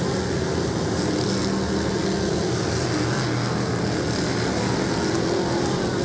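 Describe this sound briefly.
A pack of dirt-track race cars running laps at speed: many engines blend into one loud, steady drone, with no break or lull.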